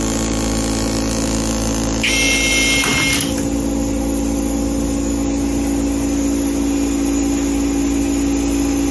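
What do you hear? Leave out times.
Steady low hum throughout.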